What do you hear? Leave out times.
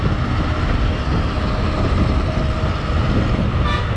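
Motorcycle riding through city traffic: steady engine and road noise with wind on the microphone, and other vehicles' horns tooting briefly a few times.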